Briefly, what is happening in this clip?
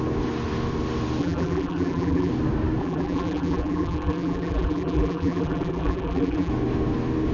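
Speedboat engine running steadily at cruising speed from on board, with spray and rushing water along the hull mixed in. The engine drone holds an even pitch and level throughout.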